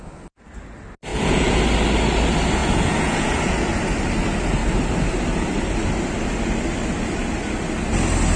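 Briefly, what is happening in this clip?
Road traffic noise: a steady rumble of passing cars and trucks on a busy street.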